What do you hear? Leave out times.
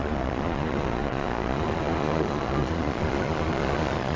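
Busy city street traffic: buses and cars running alongside Hong Kong's double-deck electric trams on street tracks, a steady din of engines and road noise.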